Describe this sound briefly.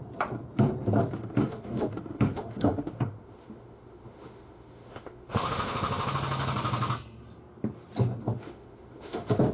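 Hand-tool and air-tool work on a car's rear body structure.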